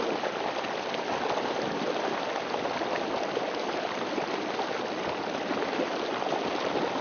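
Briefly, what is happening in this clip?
Steady rush of river water spilling over a low diversion dam.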